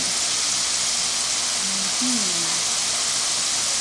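Potato fries deep-frying in hot oil in an electric deep fryer: a steady, dense sizzle. The fries are close to done, just turning light brown.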